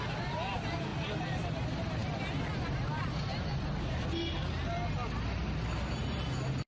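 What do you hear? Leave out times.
Crowd hubbub: many voices talking over one another, over a steady low rumble.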